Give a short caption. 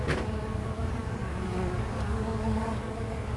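Carniolan honey bees buzzing at a hive entrance: a steady hum with single bees' buzzes rising and fading as they fly in and out.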